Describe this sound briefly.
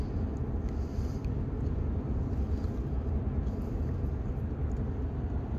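Steady engine and road noise inside a Toyota's cabin while it drives along at speed, a low even rumble with no change in pace.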